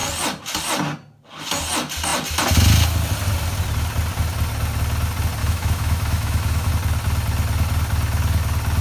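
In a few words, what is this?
motorcycle engine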